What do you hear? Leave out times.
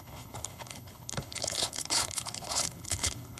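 Crinkling plastic wrapper and rubbing cardboard as a cello-wrapped stack of trading cards is slid out of a cardboard hanger box.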